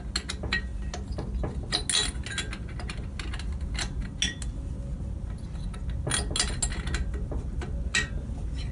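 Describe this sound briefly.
Hand tools and small metal parts clinking, tapping and knocking against each other in irregular bursts while work is done on an engine.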